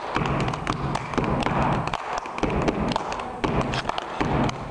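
Stepping: feet stomping and hands clapping, a quick run of sharp hits several times a second.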